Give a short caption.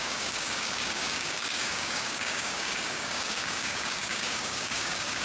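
Steady rain falling on a wet concrete street and sidewalk: an even hiss with many small drop hits, unchanging in strength.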